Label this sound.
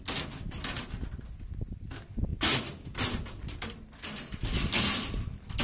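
footsteps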